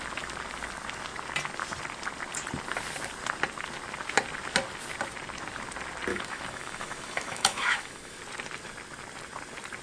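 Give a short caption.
Water boiling in a frying pan full of burdock root strips: a steady bubbling with small pops.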